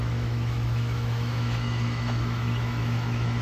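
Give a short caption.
Portable bandsaw sawmill's engine idling with a steady, even hum.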